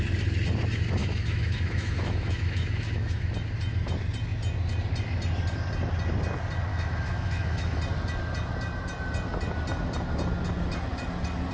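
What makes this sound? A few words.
freight train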